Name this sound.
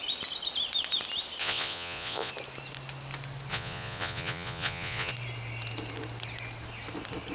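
birds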